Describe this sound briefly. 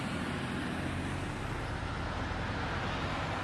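Car engine idling, a low steady hum under an even background noise, picked up by a dashcam microphone inside a stationary car.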